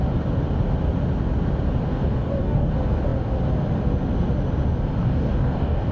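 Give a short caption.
Steady flight-deck noise of an Airbus A320 descending on approach: airflow and engine noise as an even, unbroken rumble, heaviest in the low range.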